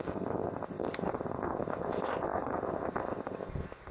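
Wind buffeting the microphone: loud, gusty crackling rumble that eases off near the end.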